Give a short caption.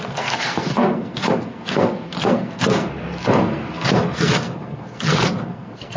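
Kitchen knife chopping green onions on a cutting board.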